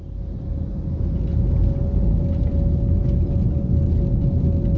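Steady low road rumble and engine noise heard inside a moving car, with a thin steady hum above it. It grows louder over the first two seconds, then holds.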